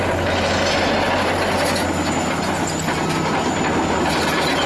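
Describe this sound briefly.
Caterpillar D10T bulldozer and a wheel-tractor scraper, their heavy diesel engines working under load as the dozer push-loads the scraper.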